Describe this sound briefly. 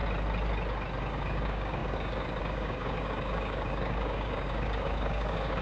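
Scania tractor unit's diesel engine idling steadily.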